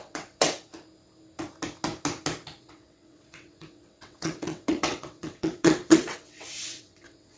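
Hands patting and pressing a strip of soft ensaimada dough flat on a paper-covered table: quick taps in three runs, then a short rustle near the end.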